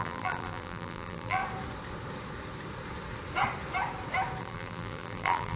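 A dog barking repeatedly, about eight barks in short groups of one to three.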